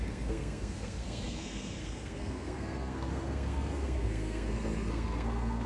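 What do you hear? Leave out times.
Road traffic on a rain-wet city street.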